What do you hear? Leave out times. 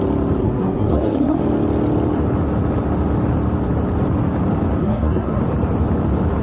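Motorcycle engine running steadily at highway cruising speed, with wind rushing over the bike-mounted microphone.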